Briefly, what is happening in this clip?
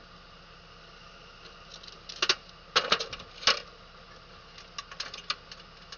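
Close handling noise at the microphone.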